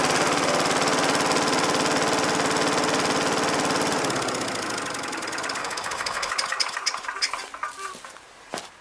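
LPG-fuelled Briggs & Stratton four-stroke single-cylinder lawn mower engine running steadily. About three and a half seconds in it cuts out and coasts to a stop, its clicks slowing and spreading out.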